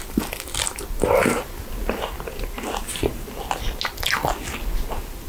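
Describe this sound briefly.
A person biting into and chewing crisp croffles (croissant waffles): a dense run of crunches and crackles.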